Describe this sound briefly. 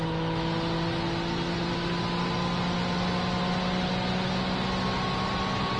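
Honda NSX V6 heard from inside the cabin accelerating hard through the gears: the engine note climbs steadily in each gear and drops at every upshift, about five shifts, each gear pulling longer than the last.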